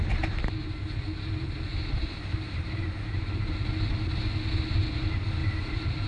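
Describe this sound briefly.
Motorboat engine running at a steady drone under the rush of wind and churning river water as the boat runs fast over rapids. The sound drops out sharply and briefly a few times.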